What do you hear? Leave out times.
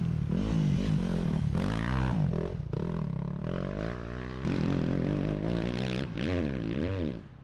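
Enduro dirt bikes revving on the throttle, engine pitch rising and falling, in a string of short passes that cut abruptly from one bike to the next.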